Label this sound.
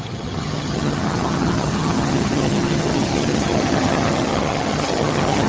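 surf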